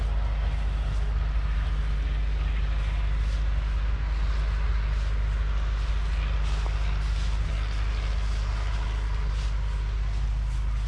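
Nuffield 4/60 tractor's 3.8-litre four-cylinder diesel engine idling steadily.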